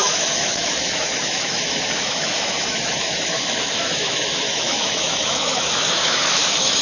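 Steady rushing noise, with a brief low hooting tone right at the start.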